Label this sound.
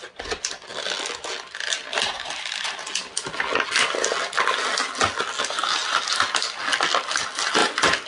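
plastic bag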